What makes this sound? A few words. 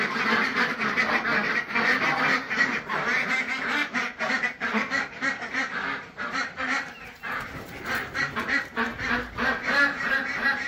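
duck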